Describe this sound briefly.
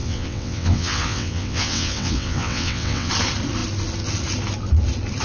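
Close-up eating sounds: chewing, with tearing and crunching of fried chicken pulled apart by a plastic-gloved hand, and rustling of the glove and paper wrapping. A few low thumps.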